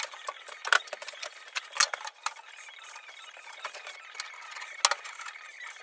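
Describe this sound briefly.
Irregular clicks and light metallic clinks of small hardware being handled: bolts and nuts set down on a metal router table insert plate and a screwdriver working its screws.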